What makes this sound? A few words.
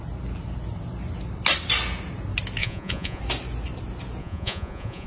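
pliers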